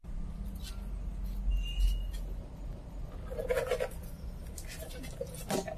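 Outdoor ambience with a low wind rumble on the microphone and scattered light knocks. Two sharp knocks near the end come from a stick striking a rubber tyre that is being rolled along a dirt path.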